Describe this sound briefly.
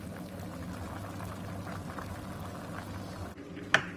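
Tomato chicken stew simmering in a pan.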